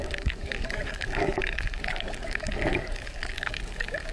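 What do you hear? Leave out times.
Underwater sound from a camera in a waterproof housing while snorkelling over a reef: a steady muffled hiss with many short crackling clicks and soft, irregular sloshing pulses.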